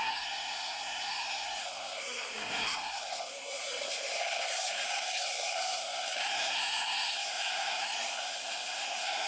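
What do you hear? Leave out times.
Small FPV quadcopter's brushless motors and 3.5-inch propellers whining.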